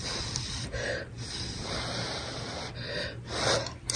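Hot instant noodles being slurped into the mouth: airy sucking and breathing, with a louder slurp near the end.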